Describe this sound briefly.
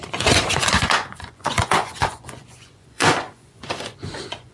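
Plastic DVD cases being handled: irregular clacks and knocks as cases are picked up, set down on one another and snapped open and shut.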